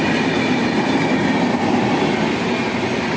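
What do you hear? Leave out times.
Indian Railways express train, an electric locomotive hauling red passenger coaches, passing at high speed.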